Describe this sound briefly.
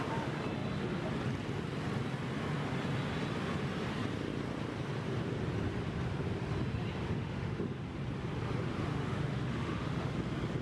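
Busy street traffic: a steady stream of motorbikes passing close by, with wind buffeting the microphone.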